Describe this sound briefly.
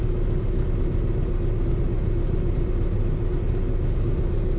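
Harley-Davidson motorcycle engine idling with a steady low rumble.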